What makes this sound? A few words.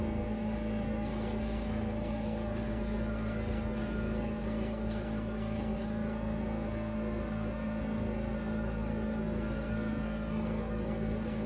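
spray gun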